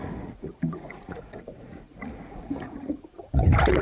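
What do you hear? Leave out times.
Underwater sound recorded beside a boat hull during diving work: irregular knocks and scrapes.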